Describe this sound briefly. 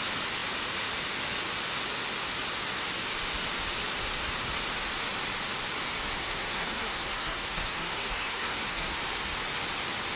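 Water spilling over a small intake dam's concrete weir and cascading down a concrete chute into a narrow channel: a steady, even rushing hiss.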